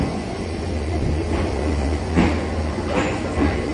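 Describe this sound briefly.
Class 313 electric multiple unit standing at the platform with its doors open, humming steadily.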